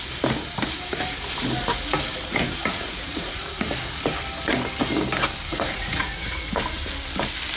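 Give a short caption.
Wooden spatula stirring chopped shallots frying in a non-stick pan: a steady sizzle with frequent clicks and scrapes of the spatula against the pan as the onions are sautéed with spices.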